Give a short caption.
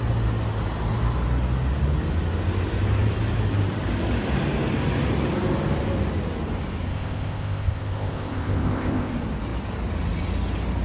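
Kawasaki Z900RS Cafe's 948 cc inline-four idling steadily through its exhaust.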